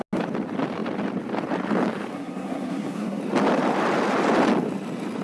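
Wind rushing and buffeting over a phone microphone while riding a two-wheeler at road speed, swelling louder for about a second just past the middle.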